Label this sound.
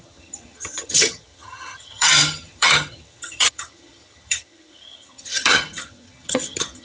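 blender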